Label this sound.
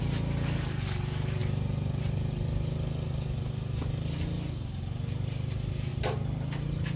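engine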